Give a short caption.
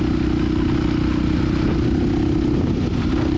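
Honda TRX450R quad's single-cylinder four-stroke engine running at low, nearly steady revs while riding in gear.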